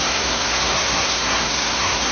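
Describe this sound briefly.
Steady rush of water from a small garden waterfall, mixed with rainfall, an even hiss with no breaks or changes.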